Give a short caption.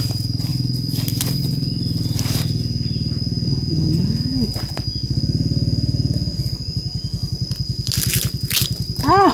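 A kitchen knife cutting into fresh bamboo shoots and stripping off the husk sheaths: a series of sharp cuts and crisp crackles of the husks, over a thin steady high tone.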